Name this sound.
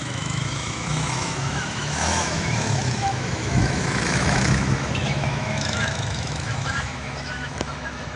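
street ambience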